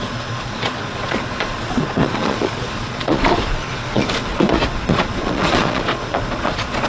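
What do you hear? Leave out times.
Plastic exhaust hose and adapter being fitted onto the back of a portable air conditioner.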